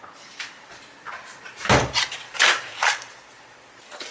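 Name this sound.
water tap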